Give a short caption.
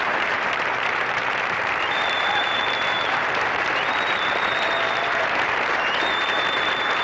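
A large crowd applauding steadily without a break, with voices calling out over the clapping.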